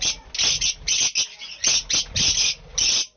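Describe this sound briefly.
A flock of lovebirds calling.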